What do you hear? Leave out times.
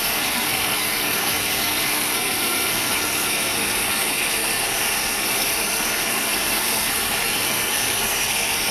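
CNC vertical milling machine cutting a steel block with an end mill, the spindle and cutter making a steady, unbroken machining noise.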